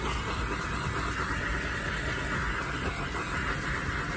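Handheld torch flame burning with a steady hiss as it is played over wet acrylic paint.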